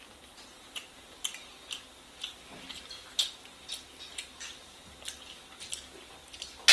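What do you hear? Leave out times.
A person eating close to the microphone: chewing and mouth sounds, with many short, sharp clicks and taps of a fork on the plate scattered throughout.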